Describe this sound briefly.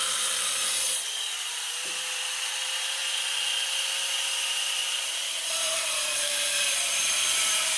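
A handheld power tool running at high speed, cutting into a boat's exhaust muffler section, its motor whine wavering slightly as it bites.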